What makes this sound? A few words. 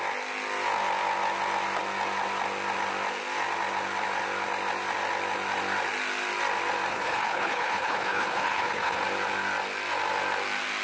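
jigsaw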